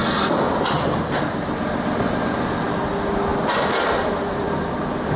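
Steady low background hum with a handful of short knocks and rustles, the loudest two close together about three and a half seconds in.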